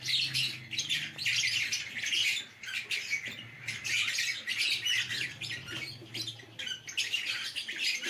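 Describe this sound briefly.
Many caged lovebirds chattering: a dense, continuous stream of high-pitched chirps and squeaks.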